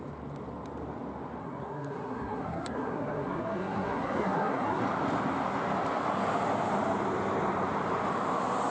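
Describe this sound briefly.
Road traffic: cars passing on the street, the tyre and engine noise swelling and easing as they go by.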